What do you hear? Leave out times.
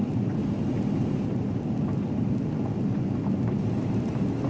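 Steady low roar inside the cabin of an Airbus A340-300: its CFM56 engines and the airflow along the fuselage, heard from a window seat as the airliner descends on approach.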